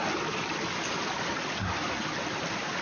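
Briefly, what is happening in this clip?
Steady rush of running water, a creek flowing after overnight rain, with a couple of faint clicks.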